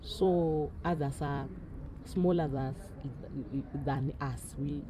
outside Thandanani's rehearsal room, Matshobana, Bulawayo, Zimbabwe - We are here...
An interview with Ellen Mlangeni, the leader of Thandanani followed under a tree outside their rehearsal room (voices from the other women inside the room are in the background). Ellen tells the story how the group formed and recounts the history of their recordings and successes (you’ll hear the drone of the nearby road into town; and, unfortunately, the midday breeze in my mic in the second track of the interview…)
You can find the entire list of recordings from that day archived here:
30 October 2013, 12:10